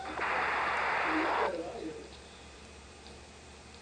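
A burst of radio-channel hiss, about a second and a half long, starting and stopping abruptly as a transmitter is keyed, with a few faint wavering tones trailing after it.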